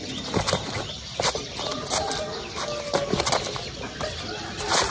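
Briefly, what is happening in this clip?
Sneakers scuffing and tapping irregularly on a concrete rooftop during boxing footwork.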